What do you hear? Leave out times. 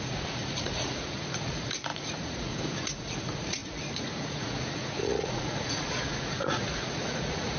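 Scattered sharp clicks and snaps of twigs and roots being cut and broken off a dug-up tree stump being trimmed as bonsai material, over a steady hiss.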